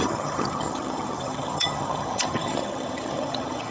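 Tableware clinking during a meal of pho: two sharp clinks, a little over half a second apart, near the middle, the first ringing briefly, over soft steady background noise.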